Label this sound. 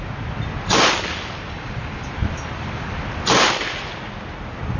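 air pistol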